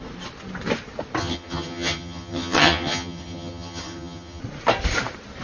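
A few scattered sharp knocks and clicks over faint background, the loudest about halfway through and another near the end.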